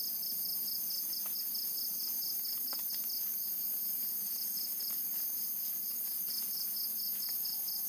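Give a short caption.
Night chorus of tropical forest insects.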